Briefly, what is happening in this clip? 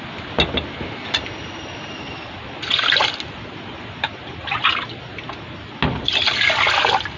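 Rice being washed by hand in a metal pot: water sloshing and splashing as a hand swishes the grains around.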